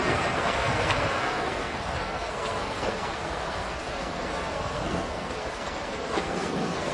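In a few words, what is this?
sea waves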